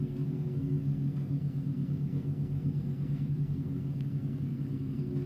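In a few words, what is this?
road roller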